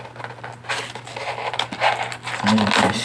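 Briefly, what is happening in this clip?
Cardboard box being handled and pried open by hand.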